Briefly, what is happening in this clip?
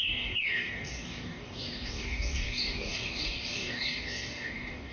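Birds chirping and singing in high, quick notes.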